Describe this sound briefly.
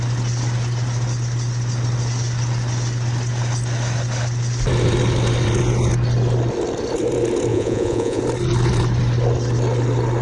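Sandpaper rubbed by hand over a metal plate in quick, uneven rasping strokes.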